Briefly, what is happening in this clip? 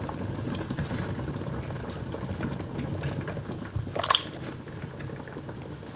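Water boiling in a stainless steel stockpot holding submerged glass jars during water-bath canning, a steady bubbling.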